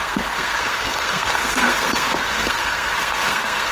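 A few short, light clicks or snaps over a steady outdoor hiss, the sharpest about two seconds in.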